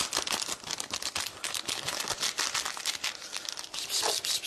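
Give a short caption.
Plastic bag of cat treats crinkling and rattling as it is handled and shaken.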